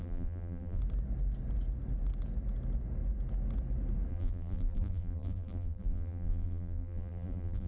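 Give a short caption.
Inside a moving car: steady low engine and road rumble while driving.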